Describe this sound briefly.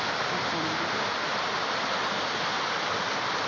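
Waterfall pouring down a rock face close by.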